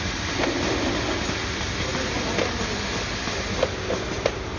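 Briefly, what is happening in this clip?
Steady mechanical noise of workshop machinery.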